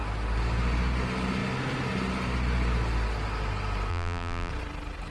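Diesel-like truck engine sound from a remote-control tanker truck, a low steady rumble that swells around a half and two and a half seconds in and eases off near the end.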